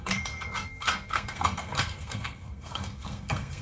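Irregular clicks and taps of hands handling and fitting the plastic housing of a Honeywell aquastat relay control on a gas boiler, with a faint high tone briefly, under a second in.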